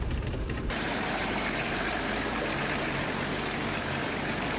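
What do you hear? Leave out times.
4x4 off-road vehicle's engine running as it drives a rough mountain track, in several short clips cut one after another. Some clips carry a low steady engine hum; others are mostly a rushing noise.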